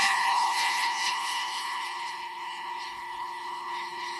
An Guitar From Grassy Swamp
hi
Antarctica, Guitar